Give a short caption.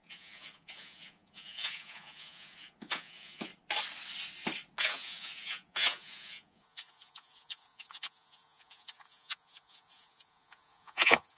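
Japanese plastering trowel scraping render onto a wall in many short, irregular strokes, with a few louder scrapes.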